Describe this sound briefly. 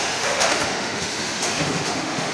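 Automatic rigid box making machine running, a continuous busy clatter of many quick mechanical knocks and clicks from its moving parts.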